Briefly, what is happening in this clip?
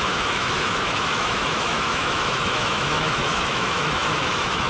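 Turbojet engine of a TMS-65 decontamination vehicle running flat out, its exhaust blasting a jet of water spray and steam: a loud, steady rushing hiss that does not change.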